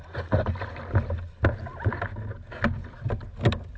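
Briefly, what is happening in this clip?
Water splashing, with sharp knocks and clicks on a plastic sit-on-top kayak's hull, as a smooth-hound is hand-lined alongside and lifted aboard.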